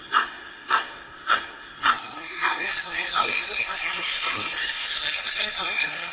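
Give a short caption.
Steam-engine chuffs from the sound decoder of a Gauge 1 model of a Prussian T3 tank locomotive, played through the model's speaker.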